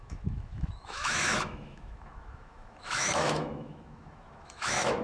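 Cordless drill/driver run in three short bursts, each spinning up and back down, driving a screw with a rubber washer into the container's sheet-steel wall.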